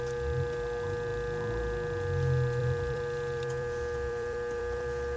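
Hipotronics high-pot tester humming with a steady mid-pitched tone while its output voltage is turned up for a high-voltage leakage test.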